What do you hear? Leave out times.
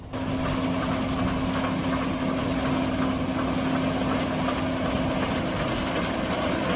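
Massey Ferguson 520 Super II combine harvester running while cutting wheat.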